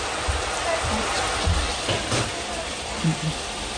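Ground pork and chopped onion frying in a pot: a steady sizzling hiss, with one sharp click a little over two seconds in.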